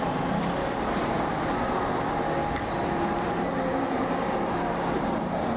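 Steady, loud din of a busy indoor ice rink: many skaters' voices blending and echoing over a continuous background rumble.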